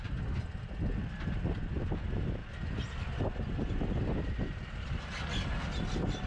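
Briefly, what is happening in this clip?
Claas tractor engine running as it tows a steel dump trailer past close by over rough stony ground, with a heavy low rumble and frequent clanks and rattles from the trailer and stones under the tyres.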